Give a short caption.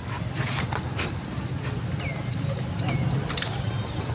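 A bird chirping.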